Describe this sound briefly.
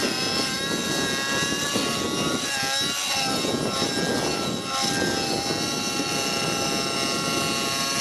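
Align T-Rex 600N nitro RC helicopter running on its Align 50 Hyper glow engine, with a steady high whine.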